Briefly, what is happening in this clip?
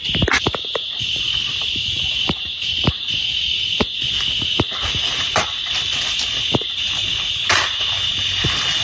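A steady, high forest insect chorus, with scattered sharp snaps and clicks of twigs and brush being handled and broken.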